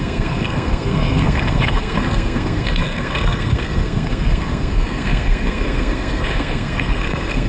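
Small ocean waves lapping and splashing against a surf kayak's hull, faint and irregular.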